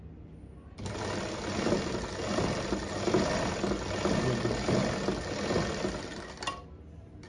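Seiko industrial sewing machine running steadily as it stitches a sleeve onto a kameez, starting about a second in and stopping abruptly near the end.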